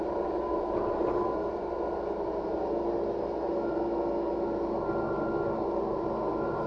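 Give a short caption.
Inside the cabin of a LiAZ 5292.67 city bus on the move: steady engine and road noise, with a faint high whine that comes and goes.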